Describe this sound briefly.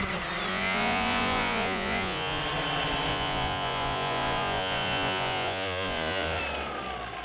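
Cheerson CX-20 quadcopter's brushless motors and propellers running with a steady hum, heard from the drone's own camera.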